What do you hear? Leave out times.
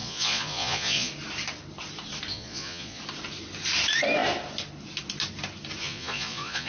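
Newborn kittens mewing faintly now and then, in short rising and falling cries, with small rustles and clicks as they squirm on cloth.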